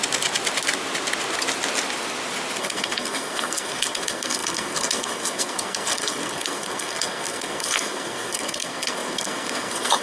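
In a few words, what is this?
hose clamp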